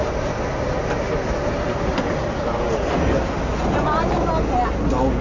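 Crowded subway car ambience: a general rumble and hiss of the train and station, with several passengers' voices chattering, clearer from about three and a half seconds in, over a steady low hum.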